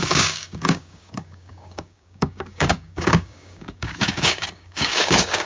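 Clear plastic storage boxes of Lego pieces being handled and set down: a string of sharp plastic clicks and knocks, with a longer rattling clatter about four and a half seconds in.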